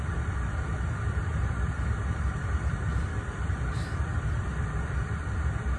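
Steady low engine rumble with road noise, unchanging throughout.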